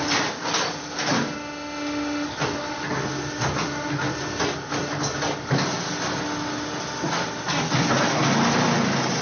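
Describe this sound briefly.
Concrete paver block making machine running: a steady motor hum with repeated knocks and metal clanks of the mould and pallet during a moulding cycle.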